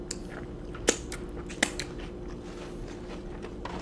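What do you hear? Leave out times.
Close-up mouth sounds of a person chewing a bite of elk cheeseburger: soft wet clicks.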